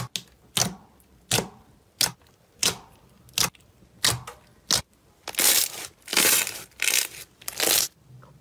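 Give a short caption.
Hands squishing and pressing slime, making wet crackling and popping as trapped air bubbles burst.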